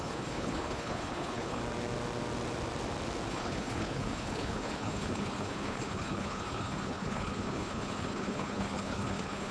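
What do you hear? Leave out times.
Motor and propeller of a model airplane heard from on board: a steady hum over a rush of wind.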